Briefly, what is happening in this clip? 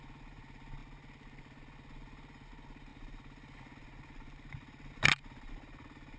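Dirt bike engine running on the trail, its pitch rising and falling with the throttle.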